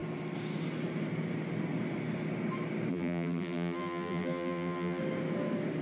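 Automatic car wash running over a car, heard from inside the car: water spray and spinning brushes beating on the body and glass make a steady rushing rumble.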